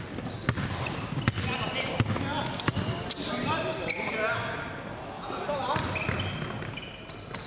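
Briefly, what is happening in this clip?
Basketball game in a sports hall: the ball bouncing and hitting the hardwood floor again and again among players' shouts and calls, which echo in the large room.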